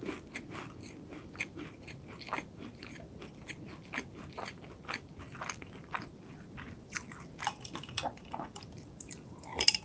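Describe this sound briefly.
Crisp, flaky palmier carré pastry being bitten and chewed close to the microphone: a run of sharp crunches and crackles.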